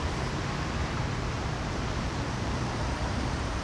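Steady city traffic noise: an even hiss with a low rumble underneath, no single event standing out.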